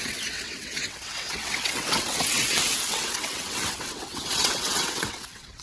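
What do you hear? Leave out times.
Grass rustling as it is pushed aside and brushes against the phone.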